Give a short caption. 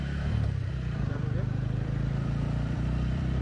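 Motorcycle engine running at low speed and idling in traffic, a steady low engine note.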